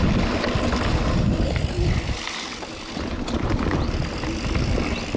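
Mountain bike riding over a gravel forest trail: tyre and trail noise with short rattles and knocks from the bike, and wind buffeting the camera microphone, strongest in the first half. The sound drops away suddenly near the end.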